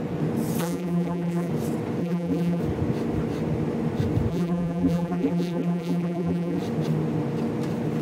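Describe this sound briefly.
Fine-tip pen scratching on paper in quick, short strokes while hatching parallel lines, faint over a steady low hum.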